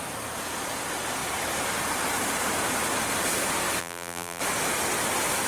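Car engine idling steadily as a low hum, under a broad hiss that slowly grows louder.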